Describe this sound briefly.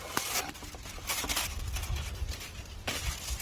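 Aluminium foil being handled, folded and crumpled by hand into a wrapped bundle, a steady run of crinkles and small crackles.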